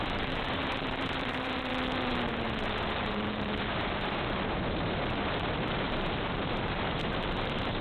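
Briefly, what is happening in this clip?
Onboard sound of a radio-controlled FPV airplane in flight: a loud, steady rush of propeller, motor and wind noise.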